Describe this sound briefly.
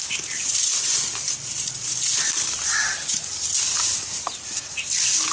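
Hands crushing and crumbling dry, gritty chunks of sandy cement-like material over loose powder: a dense run of crisp crunches and gritty crackles, loudest in a few sharper squeezes.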